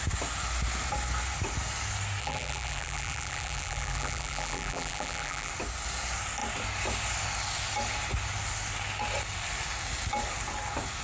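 Chicken and potato pieces sizzling as they dry-roast without oil in a non-stick wok, with a steady hiss, while a steel spoon stirs them, scraping and clicking against the pan at irregular moments.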